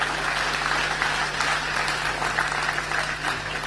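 Audience applauding steadily, a hall full of clapping hands.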